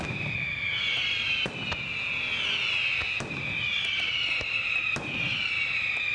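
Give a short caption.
Aerial fireworks display of St. Mary Fireworks (Malta) shells.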